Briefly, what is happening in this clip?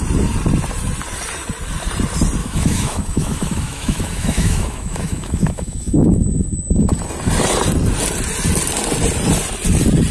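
Axial Capra radio-controlled rock crawler climbing over rock: its tyres, axles and chassis knocking and scrabbling on stone, with a thin high electric-drive whine.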